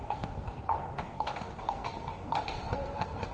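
Scattered airsoft gunfire in the woods: irregular sharp clicks and pops, about four or five a second and uneven in strength, the loudest right at the start.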